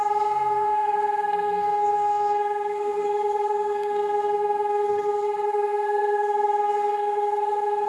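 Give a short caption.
A steady, unwavering siren-like tone at one fixed pitch with overtones, held without a break. It is an unidentified mystery sound that the listener took for a siren.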